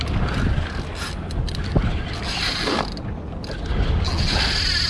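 Conventional fishing reel being cranked under load while a hooked fish is played on a bent rod, its gears whirring in two stretches, the second near the end, over a low steady rumble of wind.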